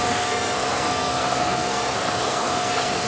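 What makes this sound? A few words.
water spray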